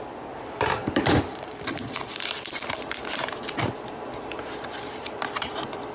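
Scissors snipping through a foil Pokémon booster pack. The wrapper then crinkles loudly as it is pulled open, loudest about a second in, followed by light clicks and rustles as the cards are slid out and handled.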